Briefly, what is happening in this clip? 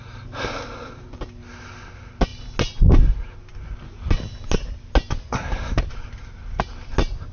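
Irregular sharp thumps and slaps of a large inflated rubber ball being hit by hand and bouncing on a trampoline mat, some strikes much louder than others.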